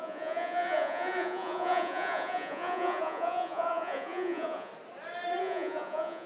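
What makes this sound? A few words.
crowd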